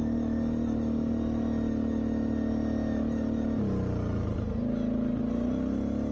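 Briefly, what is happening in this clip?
Kawasaki KFX 700 V-Force quad's V-twin engine running under load at a mostly steady pitch.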